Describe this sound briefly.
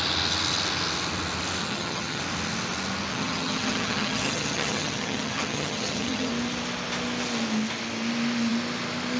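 Duramax turbodiesel V8 of a 2009 Chevy 2500 pickup pulling a 40,000-pound weighted sled at full throttle under heavy load.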